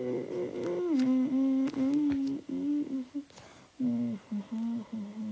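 A child humming a tune in long held notes, in two phrases with a short break in the middle.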